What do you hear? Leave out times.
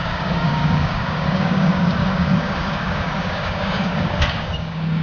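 John Deere 8245R tractor engine running steadily under load while pulling a Case IH chisel plow, a constant drone with one strong low hum.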